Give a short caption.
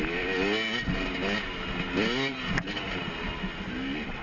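KTM 250 EXC enduro motorcycle engine under way.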